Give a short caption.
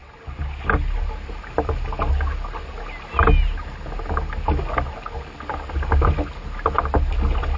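Wooden rowboat under oars: the oars knock in their oarlocks and the blades dip and splash with each stroke, at an uneven pace over a low rumble.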